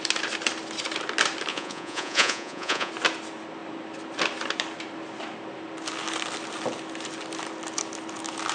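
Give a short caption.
Plastic bubble mailer crinkling and rustling in irregular crackly strokes as it is handled and torn open, over a faint steady hum.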